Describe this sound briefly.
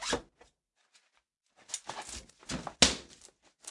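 Scattered knocks, thuds and rustles of things being moved about inside a cabinet under a kitchen sink.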